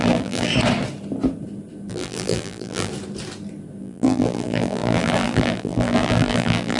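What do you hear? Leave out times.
Handfuls of chopped raw cabbage are dropped and pressed into a plastic jar, with leaves crackling and rustling and knocking against the plastic.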